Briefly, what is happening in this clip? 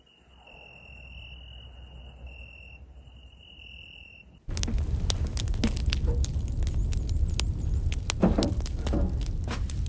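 A faint, steady high chirping, like a cricket or other insect, stopping and starting in a quiet setting.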